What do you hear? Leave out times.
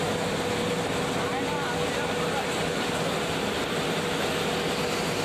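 Road and engine noise heard inside a vehicle's cabin while it cruises on a highway.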